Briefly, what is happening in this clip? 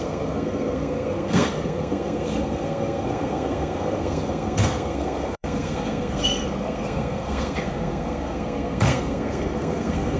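Steady background hum with three sharp knocks spread out.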